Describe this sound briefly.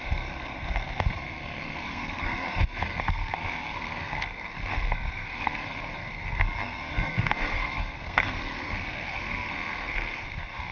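Yamaha WR450F dirt bike's single-cylinder four-stroke engine running hard while being raced over a rough trail, its level rising and falling, with wind on the microphone and frequent knocks from the bike hitting the terrain.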